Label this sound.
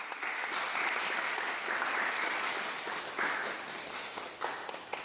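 applause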